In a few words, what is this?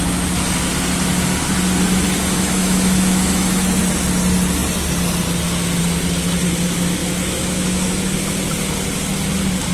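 vehicle engine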